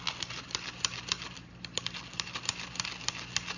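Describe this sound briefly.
A small wire whisk clicking and rattling against the sides of a plastic container as it stirs a little oil and food colouring, in quick strokes.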